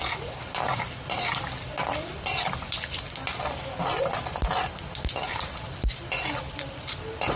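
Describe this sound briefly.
Hot oil sizzling in a kadai with mustard seeds, cumin, urad dal and asafoetida, the tempering (tadka) stage of the dish. A metal spoon stirs and scrapes against the pan, with scattered sharp clicks throughout.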